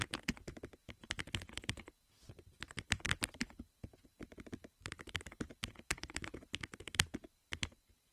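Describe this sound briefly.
Typing on a Lofree Edge ultra-thin keyboard: quick key clicks.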